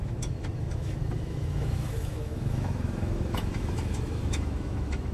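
Scattered sharp metal clicks as a car horn's mounting bracket and bolt are worked into place behind the front bumper, over a steady low rumble.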